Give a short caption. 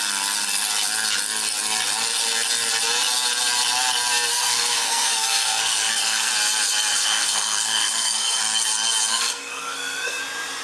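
Handheld rotary tool with a small grinding bit running at high speed, grinding metal and epoxy filler on engine parts; its whine wavers as it bites.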